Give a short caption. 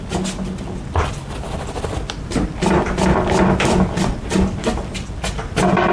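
Flat watercolour brush stroking and dabbing across paper in quick scratchy runs.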